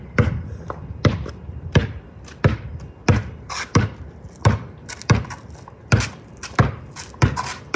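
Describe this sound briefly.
Basketball dribbled on a concrete driveway.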